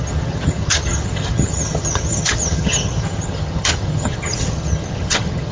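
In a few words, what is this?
shovel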